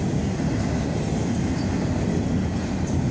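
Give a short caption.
Double-stack intermodal freight cars rolling past at close range: steady, loud noise of steel wheels on the rails.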